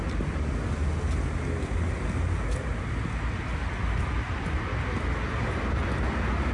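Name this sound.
traffic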